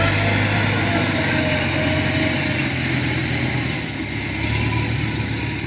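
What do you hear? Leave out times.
Diesel engine of a Kubota DC-series rice combine harvester running steadily and loudly close by.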